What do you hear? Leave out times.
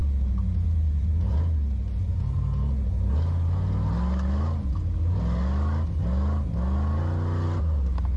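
Engine of a stripped-down Jeep Grand Cherokee race Jeep heard from inside its open cab while driving a dirt track, loud and revving up and down.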